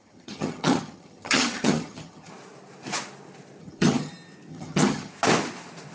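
Sledgehammer blows smashing drywall off a wood-stud interior wall: about a dozen sharp, irregular impacts, each a hard crack that dies away quickly.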